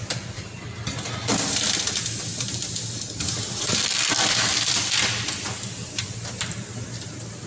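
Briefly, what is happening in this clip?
Metal baking tray sliding and scraping across the steel deck of a commercial deck oven, over a steady low hum.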